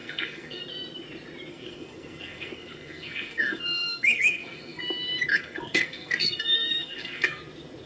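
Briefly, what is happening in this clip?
Birds singing and calling together.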